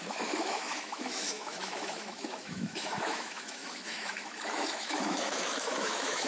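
Pool water splashing as several swimmers thrash and paddle through it, growing louder about four and a half seconds in.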